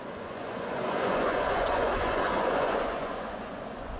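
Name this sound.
river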